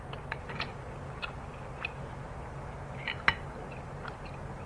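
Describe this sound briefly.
Metal spoon clinking and scraping against a plate of rice, with soft chewing and mouth sounds between.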